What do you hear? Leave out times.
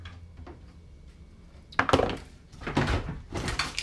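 A car radiator, crushed in by its fan, being worked loose and pulled up out of the engine bay: a few light clicks.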